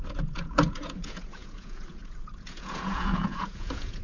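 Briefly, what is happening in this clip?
Water pouring and trickling, with scattered small clicks and knocks.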